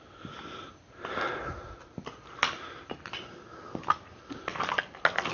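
Footsteps crunching and scuffing over a debris-littered floor: a run of irregular crunches and clicks, busiest near the end.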